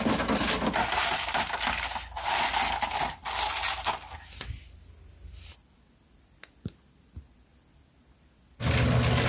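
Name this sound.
frying food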